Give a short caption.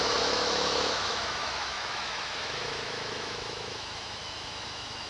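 Motorcycle riding in traffic, its engine note coming and going and shifting in pitch with the throttle over a steady road and wind noise.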